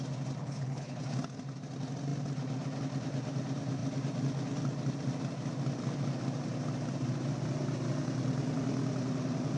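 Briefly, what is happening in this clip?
Aero Commander L-26 twin-engine plane taxiing, its two piston engines and propellers running at low taxi power in a steady drone that grows gradually louder as it comes past.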